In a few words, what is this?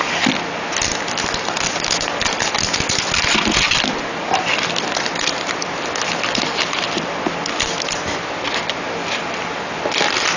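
packaging bag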